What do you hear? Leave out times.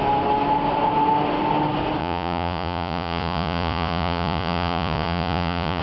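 Tram running on its rails, heard from inside the passenger car: a steady rumble and rattle.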